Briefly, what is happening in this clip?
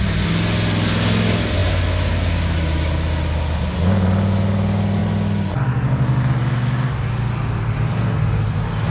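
Off-road race vehicles' engines revving hard, the pitch climbing and dropping again and again as they accelerate and back off.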